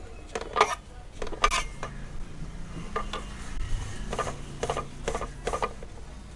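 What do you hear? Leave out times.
Hands pressing and rubbing chop slabs in dry breadcrumbs on a steel plate: a gritty scraping and rasping, with irregular knocks and clatter of the slabs, plate and wooden board.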